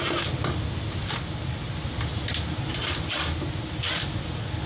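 A few sharp metallic clicks, some with a short high ring, from the sheet-metal mounting tabs of a bathroom fan housing being bent and handled. A steady low rumble runs underneath.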